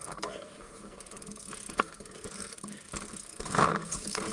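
Mountain bike rear freehub ticking rapidly as the hardtail coasts over rough dirt trail, with a brief louder sound near the end.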